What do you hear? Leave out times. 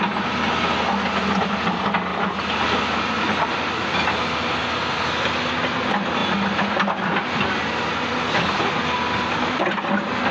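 Hyundai 220-9S crawler excavator's diesel engine running steadily under load as it works, with a few light knocks of rock against rock.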